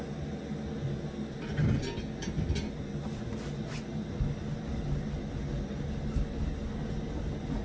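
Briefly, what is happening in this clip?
Wooden rolling pin working dough on a tabletop.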